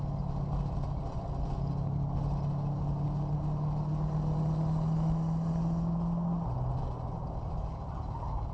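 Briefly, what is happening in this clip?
Racing car engine heard from inside the cabin while lapping an oval.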